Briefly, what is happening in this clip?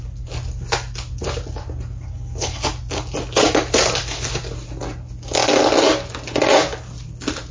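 A small brown paper mailer package being worked open by hand, with irregular ripping and crinkling of the packaging as it resists opening. The rips come in scattered bursts.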